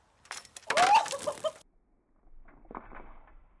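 Coke and Mentos geyser erupting: a sudden, loud fizzing whoosh of foaming soda spraying out of the bottle about half a second in, lasting a little over a second, then quieter broken sounds.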